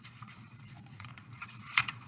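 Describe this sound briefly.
Pages of a hardcover picture book being handled and turned: paper rustling.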